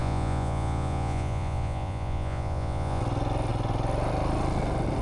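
Royal Enfield Himalayan BS6's 411 cc single-cylinder engine running at low, steady revs.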